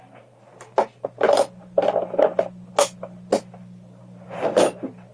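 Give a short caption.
Thin plastic water-filter tubing being handled and bent close to the microphone.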